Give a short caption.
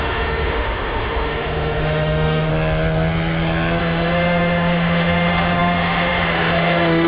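Saito 6.5 cc four-stroke engine of an old-timer wood-and-fabric model airplane running steadily in flight.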